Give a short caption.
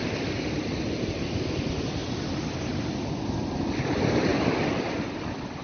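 Small sea waves breaking and washing up a sand beach at the water's edge, the foamy surf hissing and swelling and fading as each wave runs in and draws back.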